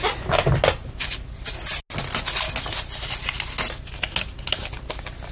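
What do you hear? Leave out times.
Paper banknotes being handled: rustling and crinkling of bills in the hands, with many short crackles.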